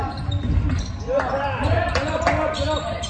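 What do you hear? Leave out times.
A basketball being dribbled on a sports-hall floor during a game, as irregular thumps that echo around the hall.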